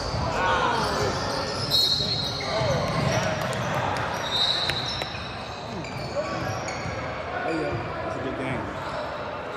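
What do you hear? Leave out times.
Basketball game in a large gym: the ball bouncing on the hardwood floor, brief high sneaker squeaks a few times, and players and spectators calling out and talking throughout.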